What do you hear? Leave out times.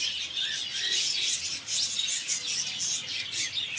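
A dense, continuous chorus of many caged small birds chirping, with short chirps overlapping one another throughout.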